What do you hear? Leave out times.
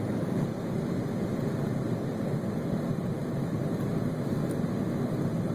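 Cabin noise of a jet airliner on its takeoff roll, engines at takeoff thrust: a loud, steady rushing noise.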